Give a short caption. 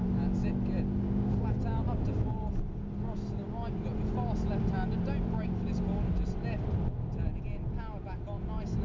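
Ford Focus RS's turbocharged engine pulling hard under full throttle, heard from inside the cabin over road and tyre rumble.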